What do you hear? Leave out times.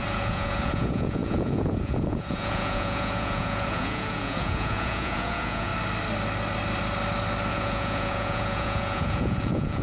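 Detroit 8.2L V8 diesel engine of a 1989 GMC TopKick bucket truck running steadily, with a steady whine that shifts slightly in pitch now and then.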